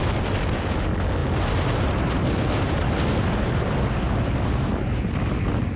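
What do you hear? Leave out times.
Steady low rumble of wind buffeting the microphone, unbroken throughout.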